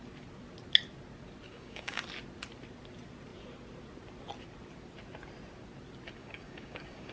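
A person chewing a flaky cream cheese danish pastry: soft wet mouth clicks and smacks, with one sharp click about half a second in and a short crunchy flurry around two seconds in.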